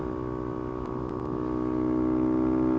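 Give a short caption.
Honda Monkey's small single-cylinder engine running hard near top speed in its top (fourth) gear, a steady droning note whose pitch and loudness sag and recover a little as speed changes. Wind rushes over the microphone underneath.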